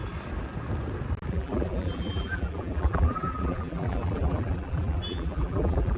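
Wind rushing over the microphone on a moving two-wheeler, with city road traffic underneath. A few brief high tones sound through it about halfway in.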